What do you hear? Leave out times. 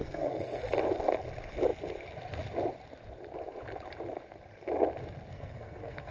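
Muffled underwater sound from a camera in its waterproof housing: a fluctuating watery rumble, with a few sharp knocks.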